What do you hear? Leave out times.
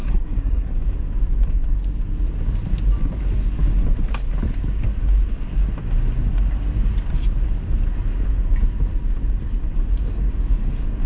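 Toyota 4Runner driving along an unpaved gravel road: a steady low rumble of engine and tyres, with frequent small knocks from stones under the tyres.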